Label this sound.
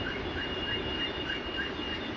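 freight train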